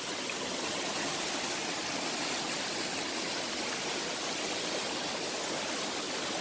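A waterfall pouring and splashing over rocks at close range: a loud, steady, even rush of water.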